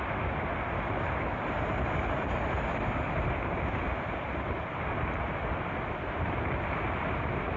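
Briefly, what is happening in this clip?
Rough sea surf breaking and washing against a stone sea wall and its shingle foot, with strong wind buffeting the microphone.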